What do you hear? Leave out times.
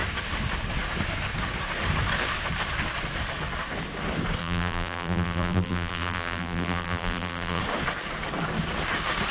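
Wind buffeting the microphone of a moving skier, over the steady hiss of skis gliding on groomed snow.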